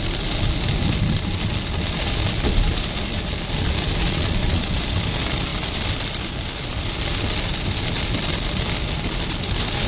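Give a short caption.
Heavy rain hitting a car's windshield and roof, heard from inside the cabin over steady road and engine noise.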